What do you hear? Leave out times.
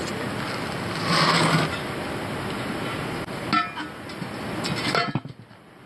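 Steel tire irons clinking: three sharp metallic clinks with a short ring.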